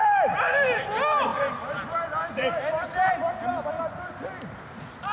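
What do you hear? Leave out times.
Men shouting during a rugby match: several voices calling and yelling across the pitch, overlapping in bursts, with no clear words.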